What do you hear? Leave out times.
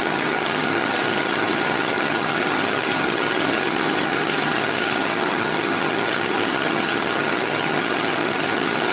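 A steady mechanical running noise: an even hiss with a constant high whine, unchanging throughout.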